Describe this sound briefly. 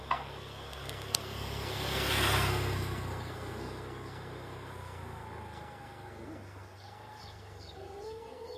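A motor vehicle passing on the road.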